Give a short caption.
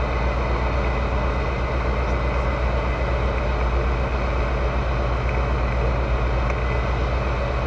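Pipistrel Virus light aircraft's four-cylinder Rotax engine and propeller droning steadily.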